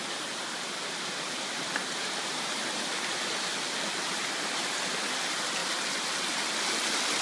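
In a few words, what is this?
river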